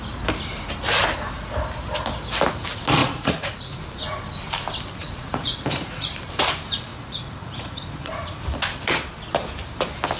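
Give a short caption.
Scattered sharp slaps, stamps and sneaker scuffs of a kung fu form practised barefaced on concrete.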